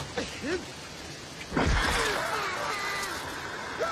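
Heavy rain falling steadily. About two seconds in comes a sudden loud wet splat, a dilophosaurus spitting venom into a man's face, followed by wavering cries.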